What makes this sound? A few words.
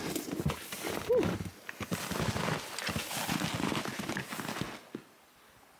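footsteps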